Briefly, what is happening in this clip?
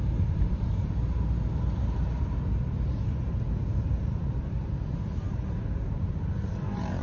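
Steady low rumble of a vehicle travelling on a city road: engine and road noise.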